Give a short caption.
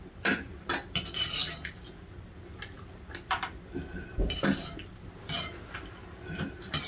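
Scattered clicks and clinks of utensils against food containers during a takeout meal, with a couple of short rustling bursts.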